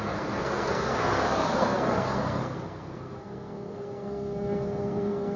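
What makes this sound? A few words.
ship horn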